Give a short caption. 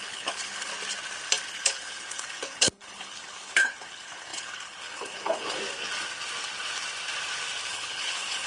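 Marinated buffalo meat strips sizzling steadily in hot oil with ginger and garlic as they are stir-fried.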